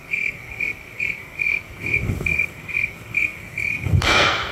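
An insect-like chirp repeating evenly, a little over twice a second. About four seconds in comes a single sharp slap or clap, the loudest sound here.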